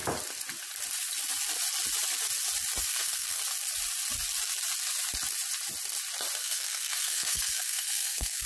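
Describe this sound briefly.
Sliced onions and garlic sizzling in hot cooking oil in a frying pan.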